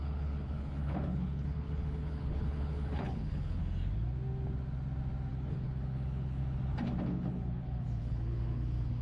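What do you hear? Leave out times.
Case SR150 skid steer loader's diesel engine running steadily under load as the loader arms and bucket work.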